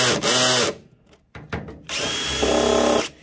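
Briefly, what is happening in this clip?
Cordless DeWalt drill backing out the bolts that hold a front-load washer's direct-drive motor stator. It runs in several short bursts, its pitch rising and falling within a burst.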